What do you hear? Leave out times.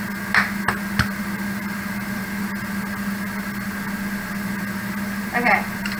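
Plastic squeeze bottle of ranch dressing being squeezed over a salad bowl, giving a handful of sharp clicks and pops.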